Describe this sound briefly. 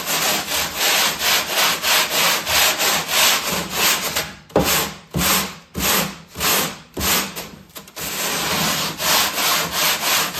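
40-grit sandpaper on an automotive long block rasping along the edge of a hard foam core sheet in quick back-and-forth strokes, sanding the edge to a 45-degree bevel.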